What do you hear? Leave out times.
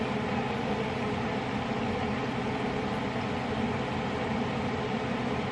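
A loud, steady drone that holds level without rhythm.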